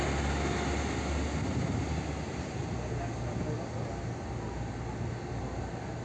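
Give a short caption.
Koleje Dolnośląskie SA134 (PESA 218M) diesel railcar pulling away from the platform.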